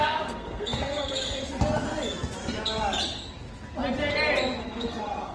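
Basketball dribbled on a hard court: a few separate bounces, under the voices of players and onlookers calling out.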